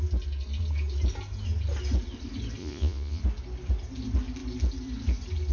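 A gas wok burner running with a steady low rumble, while a metal ladle clinks and scrapes repeatedly in the wok as liquid is ladled in.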